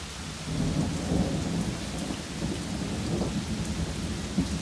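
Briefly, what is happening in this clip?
Thunder rolling almost without a break.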